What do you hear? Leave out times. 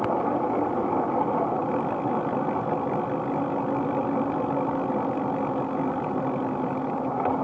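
Steady riding noise from a camera on a moving bicycle: wind and tyres rolling on a wet path. Now and then the bike knocks or rattles over a bump.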